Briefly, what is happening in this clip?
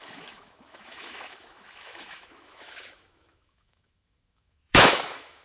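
Five single pistol shots from a Colt Government Model 1911A1 in .22 Long Rifle, built by Walther under licence. Each shot is a sharp crack with a short fading tail.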